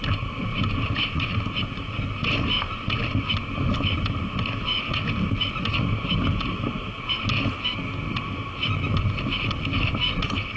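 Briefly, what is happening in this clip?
Yamaha TW200 trail bike's single-cylinder engine running steadily while riding over loose rock, with frequent clicks and rattles from the rough ground.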